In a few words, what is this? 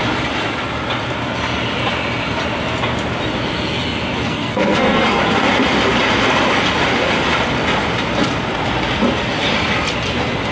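wrecking ball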